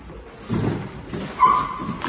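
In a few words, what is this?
breathing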